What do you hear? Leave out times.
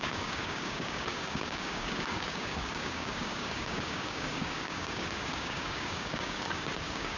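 Steady rain, with many separate drops ticking sharply close by throughout.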